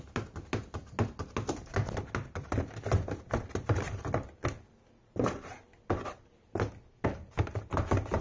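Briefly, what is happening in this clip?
High-heeled pumps tapping fast on the floor of a cardboard box.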